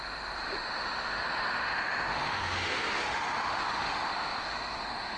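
A passing vehicle: engine and rushing noise swelling slowly to a peak about three seconds in, then fading away.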